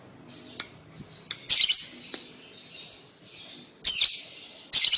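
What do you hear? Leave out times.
Fischer's lovebird chattering.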